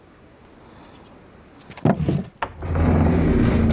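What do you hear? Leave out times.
Heavy wooden double doors being pushed open.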